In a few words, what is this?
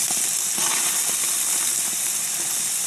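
frying meat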